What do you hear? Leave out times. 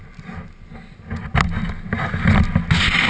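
Mountain bike riding fast with a helmet camera: low tyre and wind rumble.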